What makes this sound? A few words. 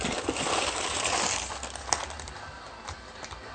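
packaging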